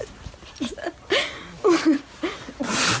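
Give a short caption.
Small black fluffy dog vocalizing at close range.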